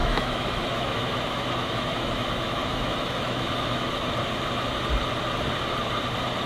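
Hot air rework station blowing a steady hiss of air through its nozzle at airflow setting 5 of 8, heating a voltage regulator chip to desolder it. A small low bump about four and a half seconds in.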